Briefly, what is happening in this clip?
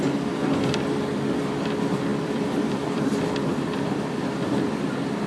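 Running noise heard inside a JR 115-series electric train at speed: a steady hum and rumble of motors and wheels on rail, with a few faint clicks.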